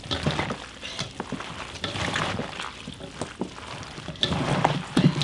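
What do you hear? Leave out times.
Gloved hands tossing and squeezing young radish (yeolmu) and eolgari cabbage in wet chili seasoning in a metal bowl: irregular wet squelching and rustling of the leaves.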